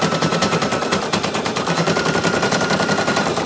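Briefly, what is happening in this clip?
Brother PE800 single-needle embroidery machine stitching at speed, its needle making a rapid, steady clatter.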